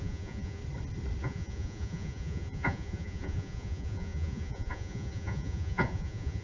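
Passenger train running on the rails, heard from inside the carriage: a steady low rumble with sharp clicks of the wheels passing over rail joints, several times, some in pairs about half a second apart.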